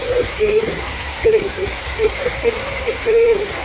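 A pigeon cooing faintly: a run of low coos, about two a second, repeated steadily.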